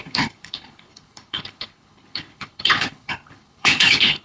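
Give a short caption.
Perforated metal skimmer scraping and clinking against a wok while fried tempeh patties are scooped out of the oil.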